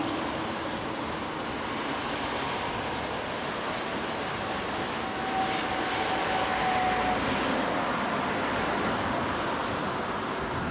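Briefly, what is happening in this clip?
Steady mixed roar of diesel earthmoving machinery and passing vehicles, with faint engine tones rising and falling now and then.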